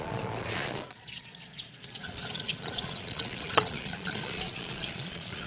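Water running from a tap into a washbasin as an apple is rinsed under it, with small splashes and drips, starting about two seconds in.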